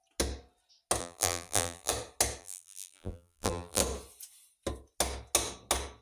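Copper-faced mallet striking the aluminium crankcase of a Norton Commando 850 engine, a steady series of about twenty sharp taps, roughly three a second. The blows are seating the timing-side case half down over its dowels, studs, crankshaft and camshaft onto the drive-side half.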